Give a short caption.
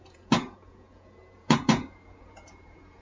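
Scattered clicks of a computer mouse and keyboard.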